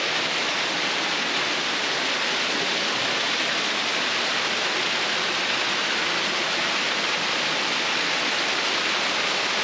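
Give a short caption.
Waterfall: water pouring and splashing in a steady, even rush.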